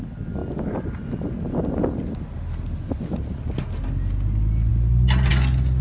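A large engine running steadily at low pitch, its hum swelling loud about four seconds in, with a brief burst of hiss near the end. Scattered knocks and handling rustle sit over it during the first seconds.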